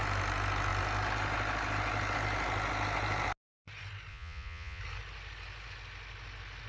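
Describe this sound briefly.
Tractor diesel engine running steadily under load while pulling a rotary tiller, cut off by brief silent gaps several times and quieter in the stretches where it is farther away.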